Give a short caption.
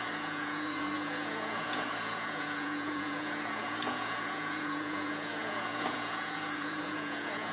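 1978 Hoover Concept One upright vacuum cleaner running as it is pushed back and forth over carpet, its motor tone wavering with each stroke.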